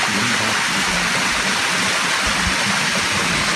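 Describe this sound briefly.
Water pouring from a pipe into a small garden pond, a steady splashing rush.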